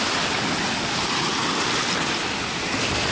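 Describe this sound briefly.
Waves of a choppy sea breaking and washing through the shallows.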